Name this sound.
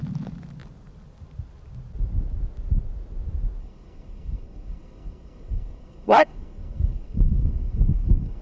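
rumble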